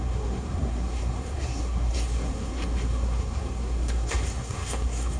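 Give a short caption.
A metal baking sheet of roasted potatoes and Brussels sprouts being handled out of the oven: several sharp metal knocks and clinks.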